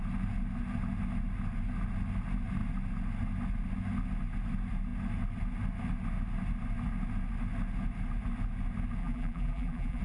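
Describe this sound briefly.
Flex-wing microlight trike's engine and pusher propeller running at a steady, unchanging drone in flight.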